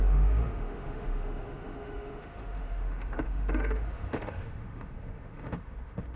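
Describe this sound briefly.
Motorcycle being refuelled at a petrol pump.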